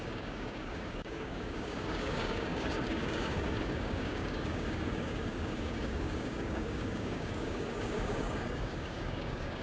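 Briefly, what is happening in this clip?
Automatic drive-through car wash heard from inside the car.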